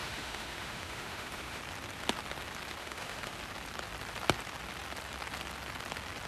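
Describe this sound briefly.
Steady rain falling on surfaces.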